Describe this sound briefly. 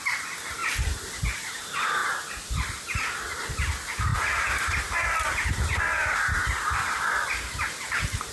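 A flock of crows cawing faintly, many calls overlapping, as they gather to roost at dusk.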